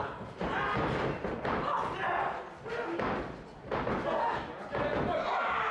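Heavy thuds on a wrestling ring about once a second, with shouting voices between them.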